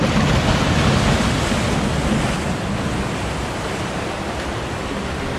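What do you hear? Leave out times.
Heavy sea surf on the shore.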